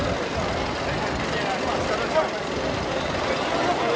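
Outboard motors of small open fishing boats running at idle, under a steady murmur of crowd voices.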